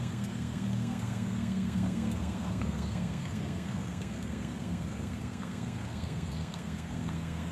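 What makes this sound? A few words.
ambience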